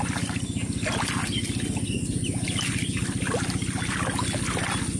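A small engine runs steadily in the background with a fast, even low throb. Short splashes and sloshing of shallow water from wading feet and hands break in now and then.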